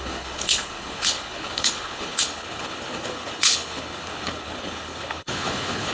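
Dry sticks snapping: four sharp cracks about half a second apart, then a louder one about three and a half seconds in.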